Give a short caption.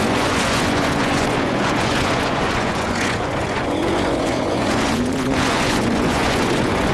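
Motocross motorcycle engine under hard racing throttle, heard loud and close from the onboard camera, its pitch rising and falling over and over as the rider revs up and backs off.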